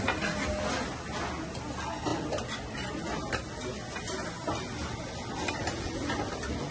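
Spicy chicken and cabbage frying on a large round metal griddle pan while a flat spatula stirs and turns it, the spatula scraping and clinking against the pan over a steady sizzle.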